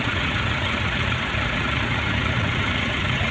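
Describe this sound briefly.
Tractor's diesel engine running steadily at a low, even pace while pulling a heavily loaded sugarcane trailer.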